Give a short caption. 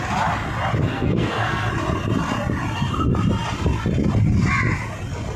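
Crows cawing a few times over outdoor background noise with a low rumble.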